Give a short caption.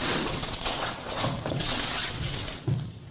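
Cellophane shrink-wrap crinkling and tearing as it is stripped off a small cardboard trading card box, with the box being handled and opened.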